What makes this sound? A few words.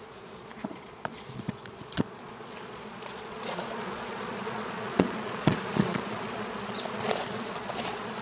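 honeybee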